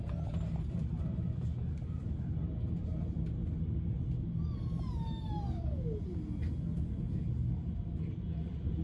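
Stockholm metro train running along the track, heard from inside the car: a steady low rumble. About five seconds in, a whine slides down in pitch over about two seconds.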